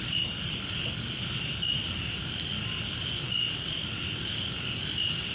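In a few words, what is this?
insects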